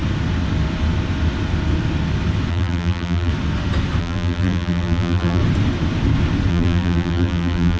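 A 1988 Konstal 105Na tram running along the track, heard from inside the car: a steady low rumble of wheels on rails and running gear, with a faint steady whine.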